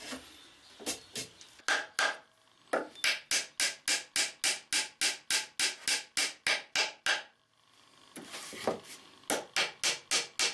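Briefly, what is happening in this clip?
Hand woodworking.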